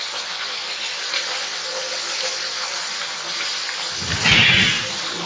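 Hot oil sizzling steadily as a puri deep-fries in a kadhai, with one brief loud thump about four seconds in.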